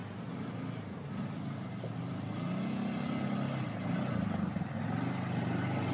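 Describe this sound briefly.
Motorcycle engine running on a rocky dirt track.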